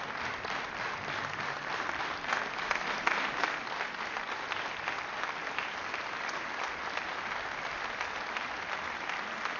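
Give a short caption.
Large concert-hall audience applauding.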